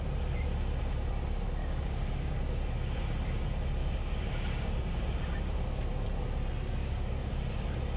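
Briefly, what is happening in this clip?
Cessna 172S's four-cylinder Lycoming engine running at idle with a steady low drone, under a rush of wind over the airframe, heard inside the cockpit during a power-off glide on final approach.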